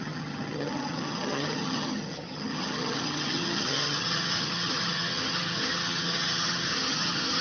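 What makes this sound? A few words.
tractor engine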